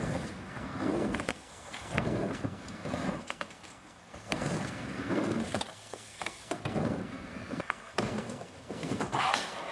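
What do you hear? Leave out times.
Skateboard wheels rolling on concrete and a ramp.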